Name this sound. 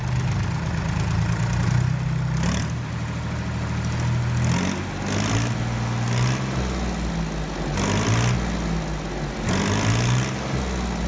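diesel engine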